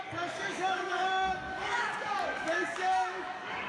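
Speech: several voices calling out and talking over one another, one of them shouting "stay safe" near the start.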